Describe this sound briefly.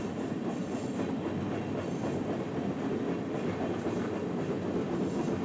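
Freight train cars rolling steadily along the track, the wheels running on the rails with no change in speed.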